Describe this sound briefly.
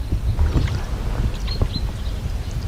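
Light water splashing and lapping at a pond's reedy edge over a low rumble of wind on the microphone.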